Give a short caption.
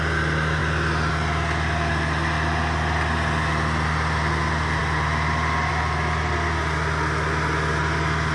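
Kubota DC-70 combine harvester's diesel engine running steadily, with a continuous whir of machinery as the tracked machine drives along.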